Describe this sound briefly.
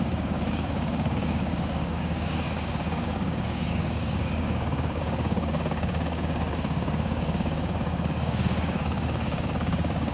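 UH-60M Black Hawk helicopter running on the ground before lift-off: its engines and four-blade main rotor make a steady, even din with a constant low beat that neither rises nor falls.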